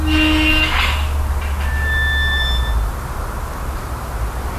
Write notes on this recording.
'soundwalk' between Bridport and West Bay. Binaural recordings of underpass traffic and gates.